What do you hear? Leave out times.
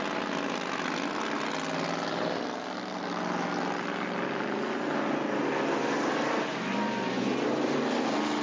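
Engines of several speedway cars racing together, their notes rising and falling over one another as they lap.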